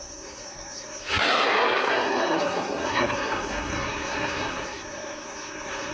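A volcanic explosion on Kīlauea: a sudden sharp blast about a second in, followed by a loud rushing noise that slowly eases as an ash plume and rock debris are thrown up. A steady high-pitched insect drone runs underneath.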